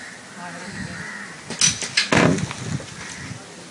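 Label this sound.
crowd shouting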